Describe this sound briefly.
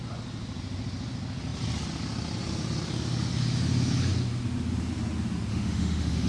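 Motor vehicle traffic: a low engine rumble that grows steadily louder.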